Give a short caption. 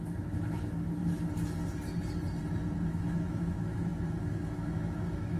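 Live feed's ambient sound of the descending capsule heard through a TV speaker.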